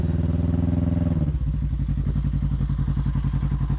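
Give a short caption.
Side-by-side UTV engine heard from on board, running under varying throttle with its pitch rising and falling as it crawls up a rutted dirt trail.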